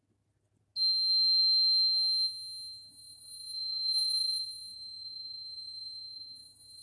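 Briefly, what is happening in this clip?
Piezo buzzer of an Arduino fire alarm sounding one steady high-pitched tone, set off by a candle flame heating its 10K NTC thermistor.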